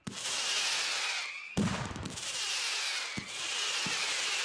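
Daytime fireworks firing volleys of whistling, screaming projectiles: a loud, wavering shriek over a hiss, which cuts in abruptly twice. A few dull bangs sound underneath.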